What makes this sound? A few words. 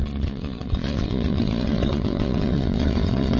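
chainsaw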